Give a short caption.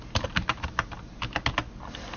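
Typing on a computer keyboard: irregular runs of key clicks with short pauses, as a word is typed into a text editor.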